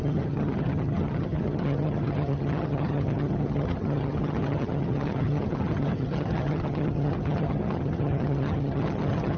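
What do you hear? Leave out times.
Steady, loud road and wind noise from a vehicle moving at speed, with wind rushing over the microphone and a low rumble underneath.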